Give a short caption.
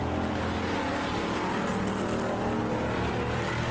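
A pack of hobby stock race cars racing around an oval, several engines running hard at once.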